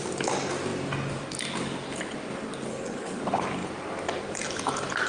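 Close-up sound of a person chewing spicy sauced chicken feet, with irregular sharp clicks and a few close together near the end.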